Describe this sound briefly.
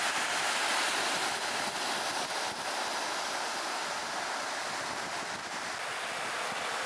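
Sea surf breaking on a sandy beach: a steady rushing wash of waves that swells and eases slowly.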